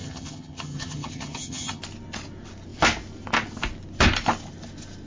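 A tarot deck being shuffled by hand: a run of quick card clicks and slaps, with two louder sharp knocks about two and a half and three and a half seconds in.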